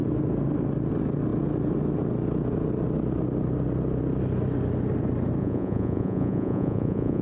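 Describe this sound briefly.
Motorcycle engine running at fairly steady revs, heard from on board the moving bike.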